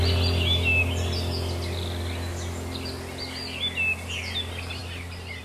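Birds chirping and warbling in short repeated phrases over a low steady hum, the whole track gradually fading out.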